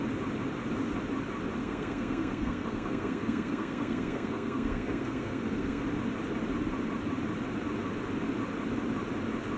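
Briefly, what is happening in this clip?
Steady, even background noise with no breaks or changes in level.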